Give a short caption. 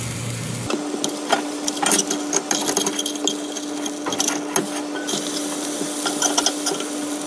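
Quesadilla frying in a nonstick pan with a faint sizzle, while a spatula scrapes and taps against the pan in irregular clicks and knocks.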